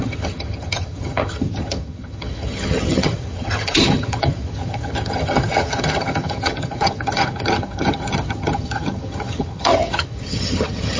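A T15 screwdriver driving a screw into a plasma cutter's chassis, with light ticking and handling noises throughout. Two sharp clicks stand out, one about three and a half seconds in and one near the end.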